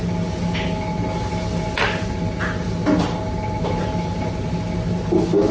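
A steady machine hum with a few fixed tones, over which a knife and hands knock on a plastic cutting board a handful of times: a sharp click about one and a half seconds in, another knock a second later, and the loudest pair of knocks near the end.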